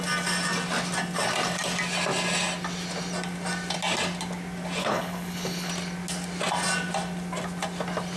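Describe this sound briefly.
Scattered light clicks, taps and scrapes of hands and a small metal tool working at a stainless steel bracket plate, over a steady low hum.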